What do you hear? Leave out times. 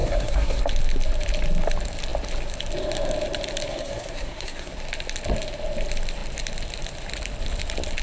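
Underwater ambient noise.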